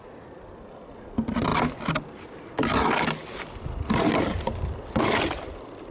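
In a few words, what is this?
branches rustling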